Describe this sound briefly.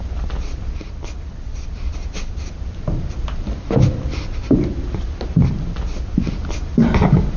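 A door creaking slowly on its hinges.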